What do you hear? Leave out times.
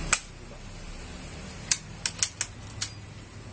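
Metal clicks of a suppressed multi-pump air rifle being handled and cocked.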